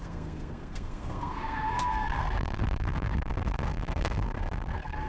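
Twin-turbo Nissan 300ZX drifting, heard from inside the cabin: its V6 runs hard under load while the rear tyres squeal, loudest about two seconds in. A few sharp clicks cut through.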